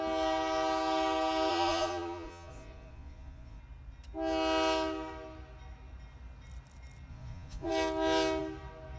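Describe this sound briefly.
A GE AC44CW diesel locomotive's multi-chime air horn sounds a string of short and long blasts as the train approaches.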